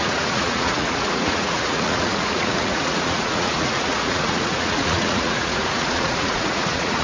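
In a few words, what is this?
river water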